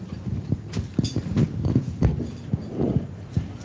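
A scatter of small knocks and clinks, with one louder, deeper thump a little after halfway: handling and table noise while a microphone is passed round.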